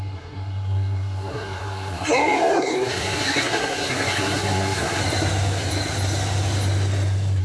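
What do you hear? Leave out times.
Diesel commuter train approaching with a low engine rumble that grows louder.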